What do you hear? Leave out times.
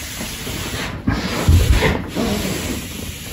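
Cloth scrubbing a stain on a quartz worktop with Bar Keepers Friend powder: steady rubbing.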